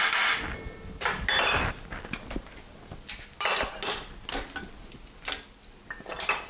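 Hammer blows on a sheet-steel patch panel clamped over angle iron in a bench vise, bending it into a 90-degree flange. About a dozen irregularly spaced, sharp metallic strikes with short ringing.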